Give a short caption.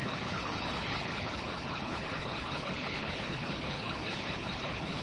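Steady outdoor background noise, a low rumble.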